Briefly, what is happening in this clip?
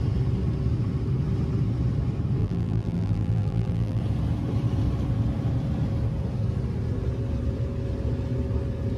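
Combine harvester running steadily while harvesting corn, heard from inside the cab: a constant low engine and machinery rumble with a steady hum.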